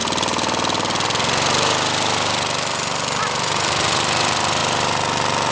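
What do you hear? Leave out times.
Gasoline engine of a push lawn mower running loud and steady.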